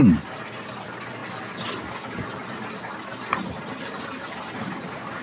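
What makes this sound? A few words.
throat clearing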